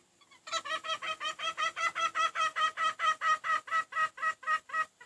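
Junglefowl lure recording: two short sharp calls, then a fast, even run of clucking notes, about seven a second, lasting some four seconds before it stops abruptly.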